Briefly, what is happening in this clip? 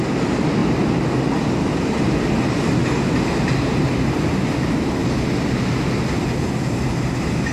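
R142 subway train pulling out of the station.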